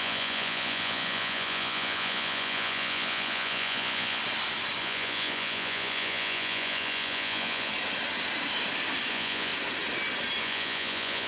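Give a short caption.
Freight cars of a passing mixed train, covered hoppers, open hoppers and tank cars, rolling by close up: a steady loud rumble of steel wheels on the rails, with thin high squealing tones from the wheels.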